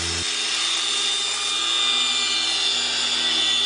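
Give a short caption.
Electric paint polisher running steadily while machine-polishing a car hood.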